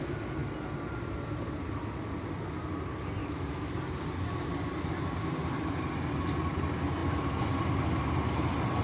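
CC206 diesel-electric locomotive approaching at the head of a passenger train, its engine's low rumble slowly getting louder, with a thin steady high whine over it and one brief click near the end.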